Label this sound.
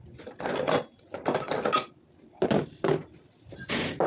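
spray paint can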